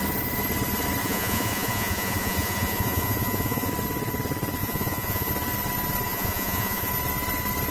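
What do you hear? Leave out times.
Helicopter heard from aboard.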